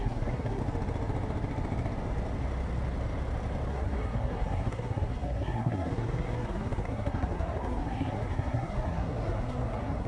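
Motorcycle engines running at idle and low revs in slow stop-and-go traffic, a steady low rumble.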